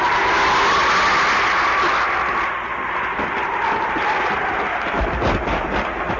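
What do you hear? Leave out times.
Film storm effects: wind howling with a wavering whistle.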